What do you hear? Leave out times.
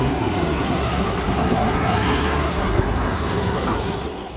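Steady outdoor rumble and rushing noise, heaviest in the low end, with a faint hum running through it.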